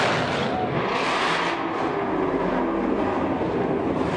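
A car engine revving, in two loud surges in the first two seconds, then running lower.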